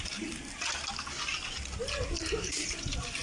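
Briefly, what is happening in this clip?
A pig eating banana out of a metal bowl of water: wet slurping and chewing, with short clicks and clinks against the bowl.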